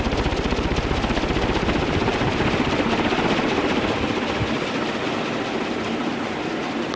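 Dayton 56-inch heavy-duty commercial ceiling fan running, its blades whooshing past in a rapid, even pulse that fades steadily. A couple of faint clicks near the end.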